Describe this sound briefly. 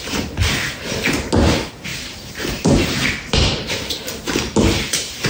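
Soft, irregular thuds and pats of hands folding and pressing a ball of yeast bread dough against a silicone baking mat while shaping it.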